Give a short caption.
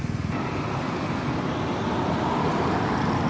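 Motor vehicles passing, engine hum and road noise swelling and fading.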